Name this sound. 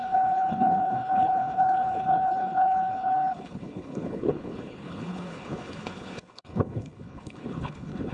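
level crossing bell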